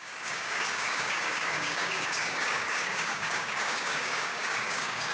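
Audience applauding. It cuts in abruptly just after the start, then holds as a steady, dense clapping.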